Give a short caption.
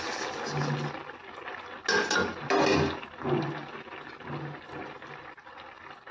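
Spatula stirring and scraping thick chana dal around a non-stick kadai.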